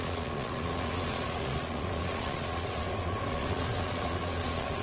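Motorboat running under way: a steady engine drone with a constant whine over it and wind on the microphone. It cuts in and cuts off abruptly.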